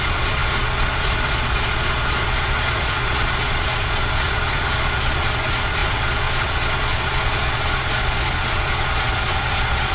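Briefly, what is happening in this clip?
Steady hiss with a constant electrical hum: the empty soundtrack of a silent 16mm home movie transferred to videotape.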